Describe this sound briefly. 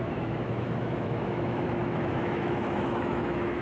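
Steady city street traffic noise.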